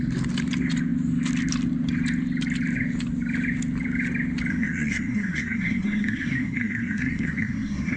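Birds chirping over and over in a steady, pulsing run of short calls, with a steady low hum underneath.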